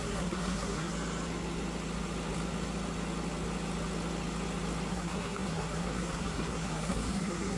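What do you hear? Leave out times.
Diesel engine of heavy machinery running steadily.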